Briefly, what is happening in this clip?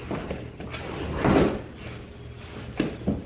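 Irregular knocks and thumps of bags and boxes being handled and set down while a car's trunk is being loaded.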